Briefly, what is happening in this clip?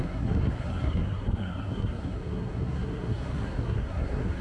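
Wind buffeting the microphone of a motorbike riding slowly in traffic, with the rumble of the bike and the surrounding cars and scooters.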